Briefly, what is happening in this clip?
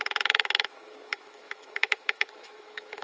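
Chinese cleaver shaving chips off the white husk of a young coconut: two long runs of rapid, crisp scraping cuts, with scattered lighter scrapes in the pause between them.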